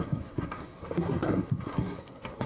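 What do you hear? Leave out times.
A cardboard delivery box being handled and unpacked.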